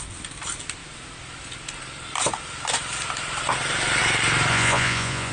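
A small engine hums steadily and swells louder about three and a half seconds in, with a few sharp taps over it.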